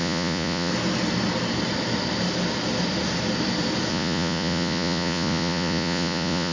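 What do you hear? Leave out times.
Spray booth extractor fan running: a steady rush of air with a constant low hum.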